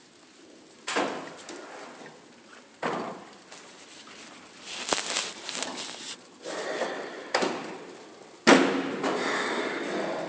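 A run of about five knocks and thumps, each trailed by a rustle. The loudest thump comes near the end, followed by a couple of seconds of rustling.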